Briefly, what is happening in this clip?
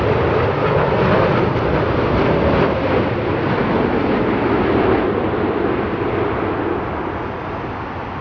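Boeing 747-8 freighter's four GEnx jet engines on landing approach, the jet noise building to its loudest as the aircraft passes low and fading after.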